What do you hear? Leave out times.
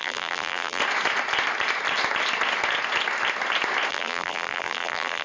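Small audience applauding.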